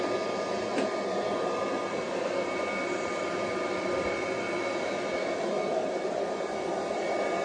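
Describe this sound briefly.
Kirby Heritage II Legend upright vacuum running steadily with a constant whine, vacuuming felt floor padding.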